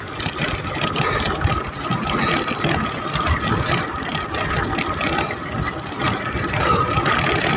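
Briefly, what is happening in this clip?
Bicycle in motion: faint, irregular ticking and rattling from the chain and drivetrain over light road and wind noise.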